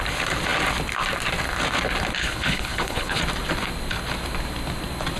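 Scattered light crunching steps on dry dirt and grass, irregular and soft, over a steady low background rumble.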